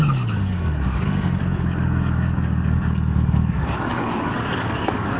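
Sport motorcycle engine winding down as the bike brakes hard, its pitch falling quickly, then running low and steady before the engine note stops about three and a half seconds in. Wind noise runs throughout.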